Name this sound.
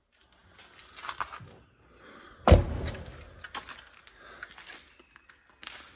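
car door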